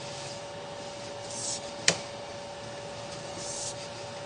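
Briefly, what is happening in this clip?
Sewer inspection camera push cable being fed down a cast iron drain line: scattered clicks and short rustling noises over a steady hum.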